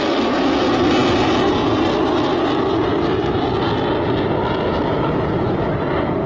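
F-35C Lightning II jet fighter's Pratt & Whitney F135 turbofan: a loud, steady jet roar as the fighter flies by and pulls away. Its highest frequencies fade from about two and a half seconds in as it recedes.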